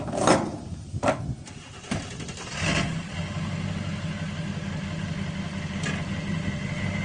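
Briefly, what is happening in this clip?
A few knocks and clicks.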